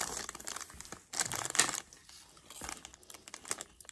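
Plastic crisp packet of Tayto Meanies crinkling as a hand rummages inside it and handles it. The crinkling is loudest in the first two seconds, then drops to fainter, scattered crackles.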